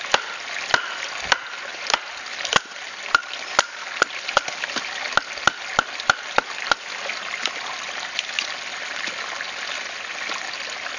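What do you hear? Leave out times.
Wooden baton knocking on the spine of a Condor Hudson Bay knife, driving its blade down through a log to split it.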